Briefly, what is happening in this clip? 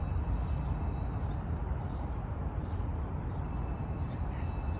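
Steady low rumble, with faint short high chirps of birds scattered through it.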